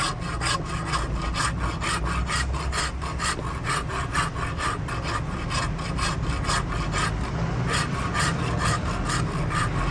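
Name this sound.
metal file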